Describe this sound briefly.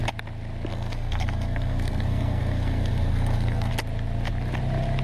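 Polaris Ranger XP900 side-by-side's twin-cylinder engine running steadily while under way, with frequent sharp clicks and rattles over the drone.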